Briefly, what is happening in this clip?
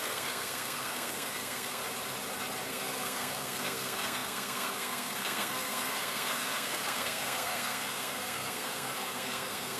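Electric belt-driven chili grinding machine running steadily, milling whole dried red chilies fed into its hopper into a coarse grind.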